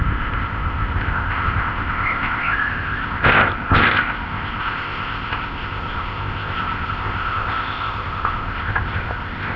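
Car driving, heard from a dashboard camera inside the cabin: steady road and engine noise, with two loud thumps about half a second apart midway through.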